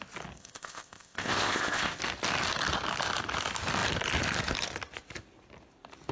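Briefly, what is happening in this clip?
Plastic mailing bag being crinkled and pulled open by hand.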